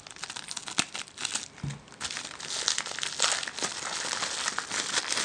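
Plastic mailing envelope crinkling and crackling as it is handled and opened by hand, getting denser and louder from about halfway through.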